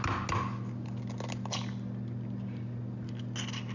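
An egg being cracked: three sharp knocks of the shell in quick succession, then fainter clicks as the shell is broken open, over a low steady hum.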